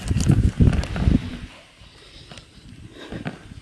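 Footsteps on loose sand, with low thuds and rustles during the first second and a half.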